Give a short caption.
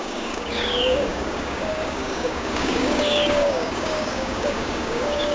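Forest birds calling.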